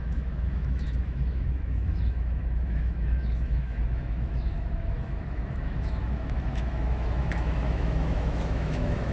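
A steady low outdoor rumble, with light scuffing footsteps on a gritty asphalt alley.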